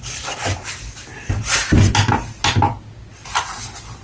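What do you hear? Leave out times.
Handling noises: a nylon pouch being lifted and rustling, and a plastic kitchen scale being picked up and moved on a tabletop, with several short knocks and scrapes.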